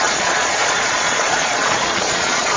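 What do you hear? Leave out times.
Hypertherm Powermax85 plasma torch on a CNC plasma table cutting steel plate: the arc and its air make a steady hiss.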